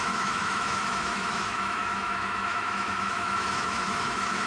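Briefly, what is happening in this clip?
Household electric vegetable chopper with a 400-watt motor running steadily as vegetables are fed into it: an even motor whine over a lower mechanical hum.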